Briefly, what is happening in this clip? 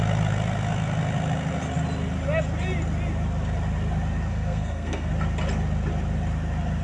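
Diesel engines of a Komatsu PC78UU mini excavator and a dump truck running steadily while the excavator digs and loads dirt.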